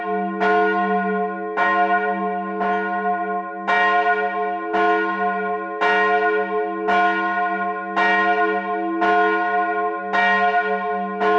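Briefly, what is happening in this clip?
Two swinging bronze church bells, tuned f' and as', ringing together in full peal, recorded close up in the bell tower.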